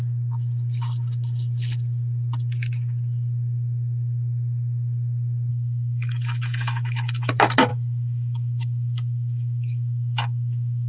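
Steady low hum under faint rustling and clicking of paper and a hot glue gun being handled, with two sharp knocks just before seven and a half seconds in as the glue gun is set down on the table.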